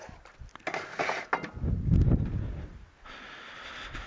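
Handling noise of a hand-held camera being moved around a workbench: a few clicks and rustling scrapes, then a heavy rubbing rumble on the microphone about two seconds in, and a steady hiss near the end.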